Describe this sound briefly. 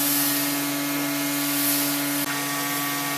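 Compressed-air spray gun hissing as it sprays finish, the hiss easing off briefly a few times, over a steady hum with several held tones.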